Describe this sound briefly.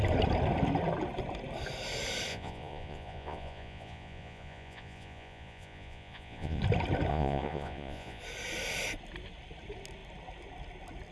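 Scuba diver breathing underwater through a regulator.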